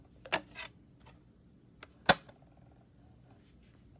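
Sylvania portable DVD player handled: a click about half a second in as the disc is lifted off the spindle, then a louder sharp snap a little after two seconds as the lid is shut. Faint ticking from the drive follows as it loads.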